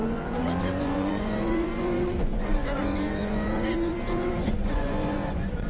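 BMW 323i rally car's straight-six engine accelerating hard, heard from inside the cabin: the pitch climbs, drops sharply with an upshift about two seconds in, climbs again and drops with a second upshift near the end.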